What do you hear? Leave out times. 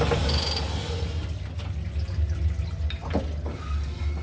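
A cylinder-honing machine runs with a steady low hum as its honing head strokes up and down in a bore of a Chevrolet S10's 2.2-litre inline-four block, honing oil splashing.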